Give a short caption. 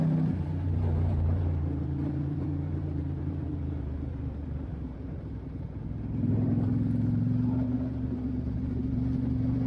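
Ducati XDiavel S's twin-cylinder engine running under way.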